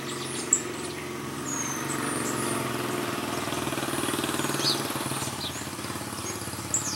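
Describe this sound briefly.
A motor vehicle passes slowly.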